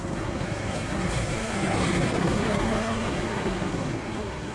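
Street traffic with a light engine passing, loudest about two seconds in.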